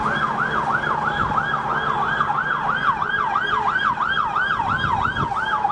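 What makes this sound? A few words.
siren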